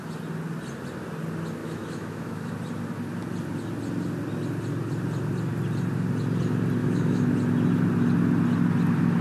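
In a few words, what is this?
engine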